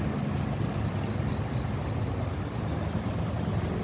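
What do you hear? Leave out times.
A steady low engine hum.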